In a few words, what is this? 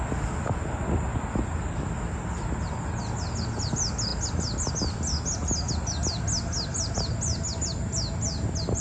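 bird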